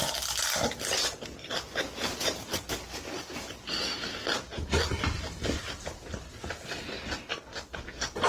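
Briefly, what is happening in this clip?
Close-miked eating sounds: a wooden spoon clicking and scraping against a large bowl of kimchi bibimbap, and open-mouthed chewing of a mouthful wrapped in roasted seaweed.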